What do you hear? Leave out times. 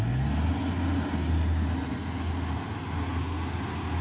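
Yanmar YH850 rice combine harvester's diesel engine running as the machine cuts through the crop, a steady low hum with a slight regular pulse.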